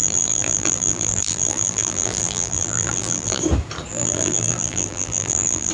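A cricket trilling: a steady, high, rapidly pulsing note that breaks off for a moment a little before four seconds in and then starts again. Faint chewing and mouth clicks sound under it.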